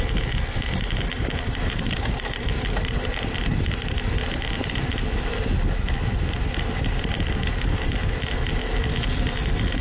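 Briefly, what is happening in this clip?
Wind rushing over the camera's microphone, with tyre noise from a road bicycle coasting downhill, its speed climbing. A steady, loud, rumbling noise with no breaks.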